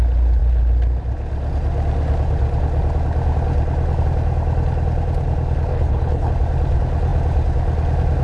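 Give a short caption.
Piper Archer II's four-cylinder Lycoming O-360 engine running at low power, heard from inside the cabin while the plane rolls out and taxis after landing.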